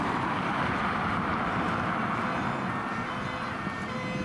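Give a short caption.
Scania fire engine's two-tone siren alternating between a high and a low note, growing louder as the appliance approaches, over its engine and road noise.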